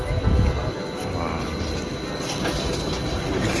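Electric rack-railway railcar on the Rigi line pulling into the station, running with a low rumble and a brief whine from its drive about a second in.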